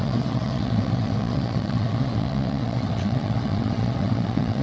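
Ford Super Duty pickup's engine idling with a steady, even low rumble.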